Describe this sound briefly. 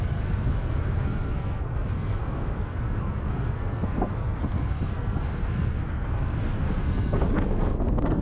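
Steady rush of wind over the microphone from the airflow of a paraglider in flight, with a few faint brief clicks.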